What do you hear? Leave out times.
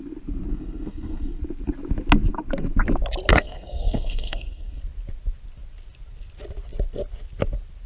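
Muffled creek water heard through a submerged underwater camera: a low rumble with a faint hum, broken by a few sharp knocks as the camera housing bumps about.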